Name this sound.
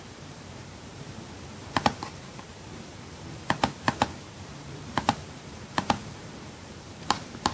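laptop keyboard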